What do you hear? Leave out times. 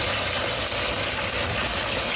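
Chicken pieces sizzling in hot oil in a frying pan as they brown, a steady even hiss.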